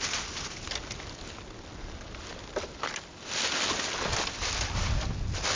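Dry fallen leaves rustling and crunching in irregular bursts, with one sharp crack about three seconds in.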